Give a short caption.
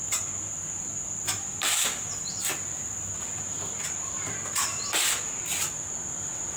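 A steady high-pitched insect trill, like a cricket's, runs throughout. Over it come a few short, sharp scrapes and taps from a metal scraper laying wall putty along a straight edge held against a door-frame bead.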